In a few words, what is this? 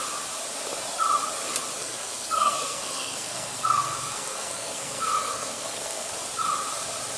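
bird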